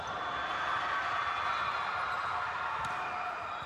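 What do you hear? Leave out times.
Indoor volleyball play in a large, echoing gym: sneakers squeaking on the hardwood court, the ball being hit, and players' voices ringing through the hall. The sound eases off as the rally ends.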